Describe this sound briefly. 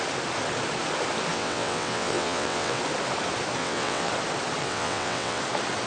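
Water falling at a rapid rate underground, a steady, even rushing that never lets up.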